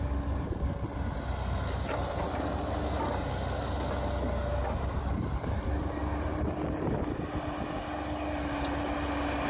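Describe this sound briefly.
Heavy diesel earthmoving machinery, an excavator and dump truck, running steadily.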